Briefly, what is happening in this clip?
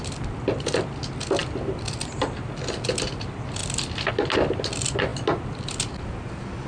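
Irregular sharp snaps and knocks of knives cutting fresh cauliflower and celery by hand: the blade tapping a wooden cutting board and crisp celery pieces snapping off into a plastic colander.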